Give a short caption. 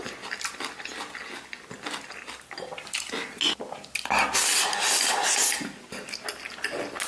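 Close-up eating sounds: sucking and chewing on the soft, gelatinous skin of a braised pig's trotter, in irregular wet bursts.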